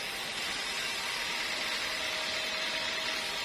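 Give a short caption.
Homemade band sawmill running steadily and sawing through a teak log, with a steady whine from the machine.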